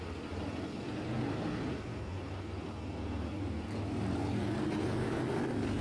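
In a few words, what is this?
car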